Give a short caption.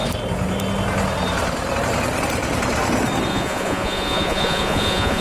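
Diesel engines of farm tractors towing trailers as they drive past close by, a steady low rumble that carries on throughout.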